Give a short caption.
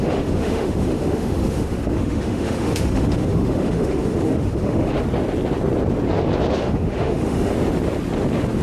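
Wind buffeting the microphone over surf washing against jetty rocks, with the wash swelling and falling several times.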